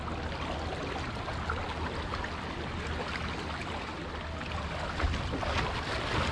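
Water rushing and splashing down the flume of a speed water slide in a steady wash of noise, with a brief low thump about five seconds in.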